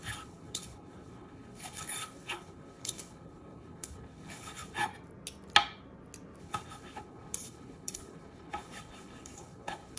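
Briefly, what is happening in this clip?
Knife sawing through cooked steak on a wooden cutting board, with a fork holding the meat.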